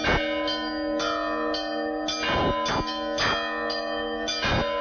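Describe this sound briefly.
Orthodox church bells rung by hand from the belfry.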